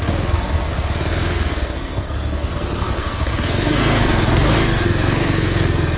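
Small motorbike and scooter engines running on a rough dirt track, with a scooter's engine rising in level about three and a half seconds in as it is ridden and pushed up over the rocks.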